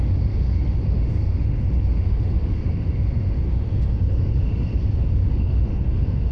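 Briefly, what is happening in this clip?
Tokaido Shinkansen passenger car at speed: steady low rumble of the running train heard inside the cabin, with a faint high whine on top.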